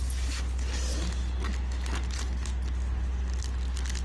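Thin plastic chocolate-box tray and its wrapping crinkling and clicking as they are handled, in irregular small crackles over a steady low hum.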